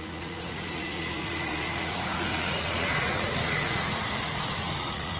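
Motorbikes passing on the road: engine noise that builds to its loudest about three and a half seconds in, then fades.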